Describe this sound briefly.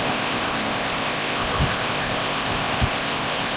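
Waterfall pouring into a pool: a steady, even rushing hiss, with a few soft low thumps.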